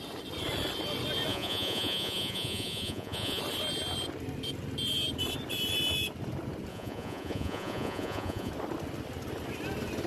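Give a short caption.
Wind on the microphone and a running vehicle engine while moving at speed alongside a buffalo cart race.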